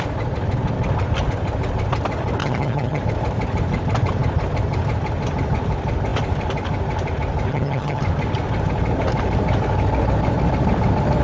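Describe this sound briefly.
Narrow-gauge diesel locomotive running steadily under way: a constant low engine drone with frequent irregular sharp clicks and rattles over it.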